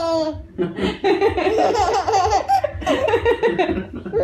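A four-month-old baby laughing, high-pitched, in three stretches of giggling with short breaks between them.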